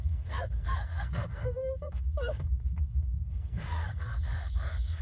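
A young woman gasping and sobbing in short, shaky, whimpering breaths, over a steady low rumble.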